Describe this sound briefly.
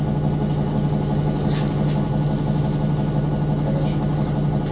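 Steady engine drone and cabin hum heard from inside a NefAZ 5299 city bus, with a constant low hum and an even level throughout.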